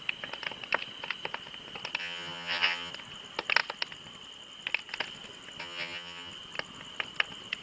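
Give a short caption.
Wood fire crackling.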